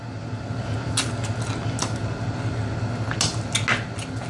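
Close-up mouth sounds of a man eating shrimp: chewing and lip-smacking, with a few sharp wet clicks, the loudest two a little past three seconds in, over a low steady hum.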